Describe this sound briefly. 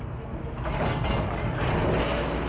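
Dish-room clatter: a few sharp knocks of dishes and racks.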